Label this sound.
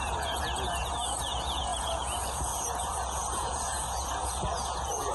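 finch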